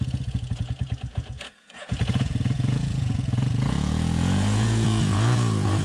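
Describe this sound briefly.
Yamaha Raptor 350 quad's single-cylinder four-stroke engine revving up and back down again and again as it is ridden through deep water.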